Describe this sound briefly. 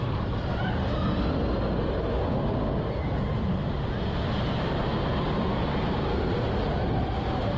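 Mine-train roller coaster running fast along its track: a loud, steady rumble of the cars and wheels, with air rushing past the onboard camera.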